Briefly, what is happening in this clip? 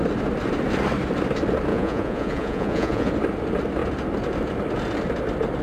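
Steady road and engine noise of a moving car, heard from inside the cabin, with tyres running on asphalt.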